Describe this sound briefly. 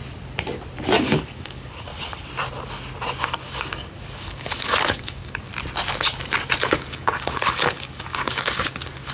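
Hands squishing, pinching and pulling soft modelling clay and slime, making crackling, crinkly tearing sounds in irregular short bursts with quiet gaps between.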